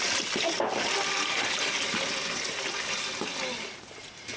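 Water pouring from a plastic jerrycan into an aluminium cooking pot: a steady gushing splash that tails off and stops near the end, with a single knock just before it stops.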